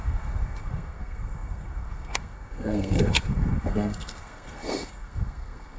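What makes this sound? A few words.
wind noise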